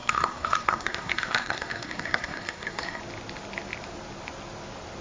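Tea being poured from a metal teapot through a mesh strainer into a glass tea cup, a trickling, splashing stream that thins out after about three seconds.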